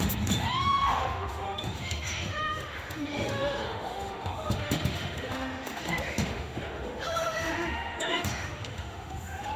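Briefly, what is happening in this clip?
A futsal ball being kicked and thudding on a hardwood gym floor again and again during play, with voices calling out over it, in a large gym hall.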